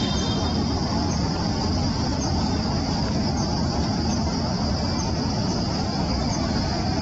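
Steady high-pitched drone of a forest insect chorus, with faint short chirps about once a second above it, over a low background rumble.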